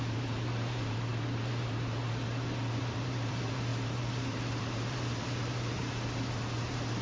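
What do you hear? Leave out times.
Gleaner combine harvester running.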